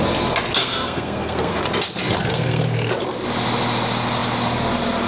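Diesel train running: a steady engine drone and rumble with a few knocks about half a second in, and a sudden break about one and a half seconds in.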